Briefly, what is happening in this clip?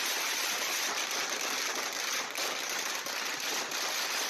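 Strings of Chinese firecrackers going off in a rapid, continuous crackle of small bangs.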